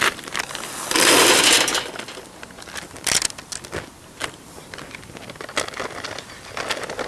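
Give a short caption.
A snack packet being handled and emptied in the hands, crinkling and rustling.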